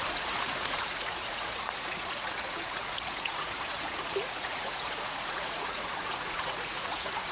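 A creek running steadily, an even, continuous rush of water with a small tick about one and a half seconds in.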